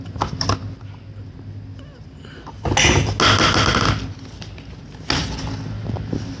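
Hard plastic clicking and clattering as the brush cutter's black plastic air filter cover is handled. A few light clicks come first, then a dense, rapid rattle of clicks lasting about a second from about three seconds in, and one more knock a little after five seconds.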